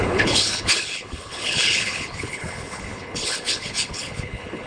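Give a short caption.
A hand-held turning tool cuts into a large red hardwood blank spinning on a wood lathe, making a harsh scraping and rasping. The scraping comes in bursts that start and stop as the tool is pressed in and lifted off.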